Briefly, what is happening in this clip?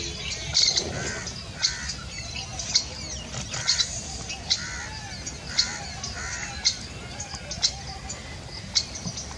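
Wild birds calling.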